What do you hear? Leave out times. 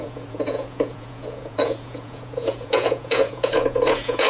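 Hand unpacking of a microscope kit: irregular rustling of foam sheet and plastic wrap, with sharp knocks and clinks as the metal stand parts are handled.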